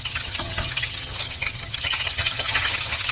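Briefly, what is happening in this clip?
Filled wontons deep-frying in oil at about 330°F, a dense steady crackling sizzle, while a wire spider skimmer moves them through the oil.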